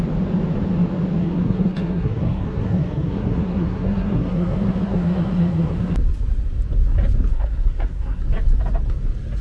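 Off-road vehicle driving slowly up a rough gravel trail: steady engine and tyre noise picked up from outside at the front of the hood. About two-thirds of the way through, the sound changes to inside a cabin: a deep low rumble with many small rattles and clicks as the vehicle rolls over the gravel.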